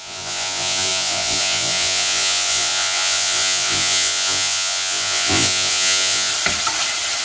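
Beef cubes and chopped onion sizzling steadily in hot oil in a stainless steel pot on a gas flame, stirred with a wooden spoon, with two light knocks past the middle. The meat and onion are being browned before water is added.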